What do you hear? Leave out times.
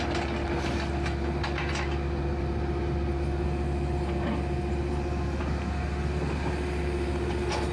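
2015 Takeuchi TB260 mini excavator's diesel engine running steadily with a steady whine while the boom, arm and bucket are worked. Several sharp clanks come through.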